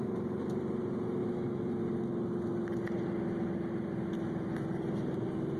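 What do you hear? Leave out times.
1984 Subaru GL's EA81 flat-four engine running under way, heard from inside the cabin.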